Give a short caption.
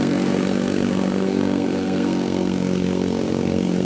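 Honda walk-behind lawn mower's single-cylinder four-stroke engine running at a steady pitch while cutting overgrown grass.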